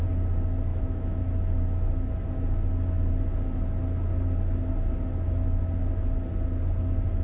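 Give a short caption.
Steady interior running noise of a diesel multiple unit under way: a deep, even rumble with a faint steady whine over it.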